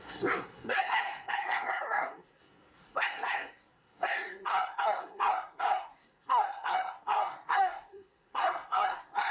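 Small dog barking repeatedly: sharp, high barks in quick runs of several at a time, with short pauses between the runs.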